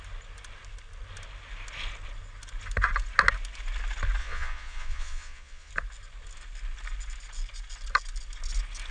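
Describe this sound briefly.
Mountain bike descending a rough gravel trail: tyres crunching over loose stones, with many sharp clicks and rattles from the bike over the bumps. A steady low wind rumble on the microphone runs underneath.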